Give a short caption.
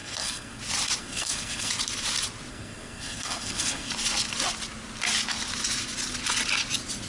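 Hands handling the Circuit Maze game's pieces and packaging.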